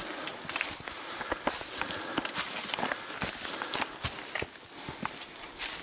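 Footsteps of hikers crunching on a dry, stony, leaf-covered trail, with sharp, irregular clicks of trekking-pole tips striking rock.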